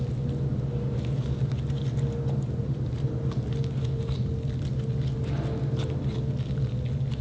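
Soft slime being squished, folded and stretched by hand, making many small sticky clicks and pops over a steady low hum.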